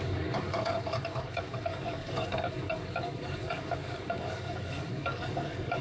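Metal utensil stirring minced garlic in hot oil in a nonstick wok, with a quick run of light taps and scrapes against the pan over a steady low hum.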